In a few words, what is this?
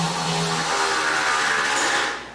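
machine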